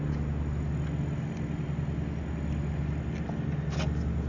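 A steady low mechanical hum, with one short click about four seconds in.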